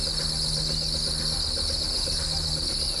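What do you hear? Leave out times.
Dense, steady, high-pitched insect chorus in tropical bushland.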